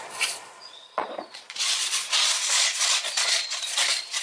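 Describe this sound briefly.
Twist-top pepper grinder crunching black peppercorns.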